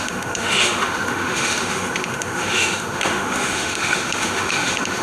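Metal wire whisk stirring a thick yogurt-and-spice marinade in a bowl: faint wet squelching with irregular light clicks of the wires against the bowl.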